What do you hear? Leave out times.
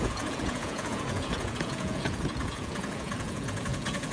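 Miniature steam locomotive running along the track, heard from the footplate: a steady, fast rhythm of exhaust beats and wheel clatter.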